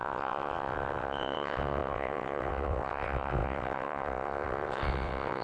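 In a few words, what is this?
badminton rally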